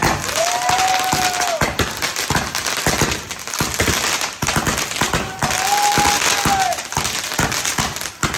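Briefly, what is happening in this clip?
Ground fireworks cake firing a fast, dense run of pops and crackles.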